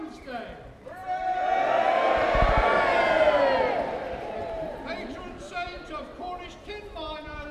High Cross, Truro Cathedral, Truro, Cornwall, UK - St Piran's Day
Recorded with a shotgun mic.